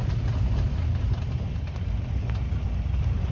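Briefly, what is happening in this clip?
Agrale-based motorhome's engine running steadily, heard from inside the cab, with tyre noise on a wet gravel road.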